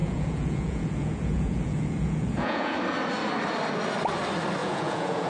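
Steady airliner cabin drone with a low hum. About two seconds in it cuts abruptly to the even rushing noise of a jet airliner on approach with its landing gear down, with one short click about four seconds in.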